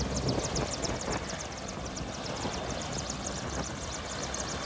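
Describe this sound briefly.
AgustaWestland AW101 helicopter running on the ground with its rotors turning: a steady turbine roar over a low rumble, with a fast, even chop of the blades.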